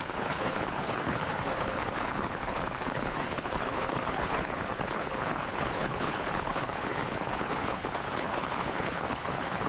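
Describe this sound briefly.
Steady heavy rain falling, a dense, unbroken patter of drops.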